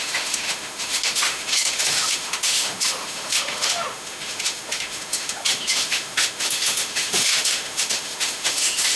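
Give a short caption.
Eclectus parrot playing with a small ball in its cage: irregular clicks, taps and rustles of beak, ball and feet against the cage floor and bars.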